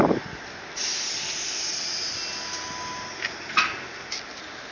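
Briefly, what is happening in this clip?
A passenger train running on the line through the station.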